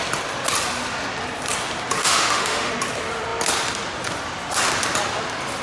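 Badminton rally: sharp racket strikes on the shuttlecock, about one a second, with a quick pair of hits near the end.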